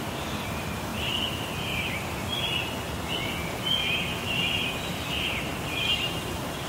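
Outdoor ambience: a steady low background hum with several birds chirping and trilling throughout.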